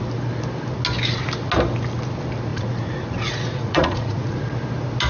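Metal spatula stirring a soupy stew in a steel wok, scraping and knocking against the pan four times, over a steady low hum.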